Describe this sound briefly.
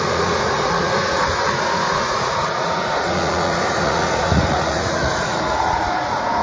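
Tractor diesel engine running with a McConnel PA6400 hedge trimmer mounted.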